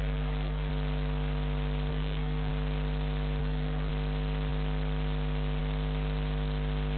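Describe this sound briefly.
Steady electrical mains hum with a layer of hiss, unchanging throughout: interference in the webcam's own audio.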